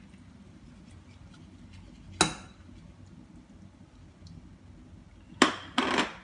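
Kitchenware clinking: a ceramic bowl and a stainless steel strainer knocking against a steel pot, one sharp clink about two seconds in and two more close together near the end.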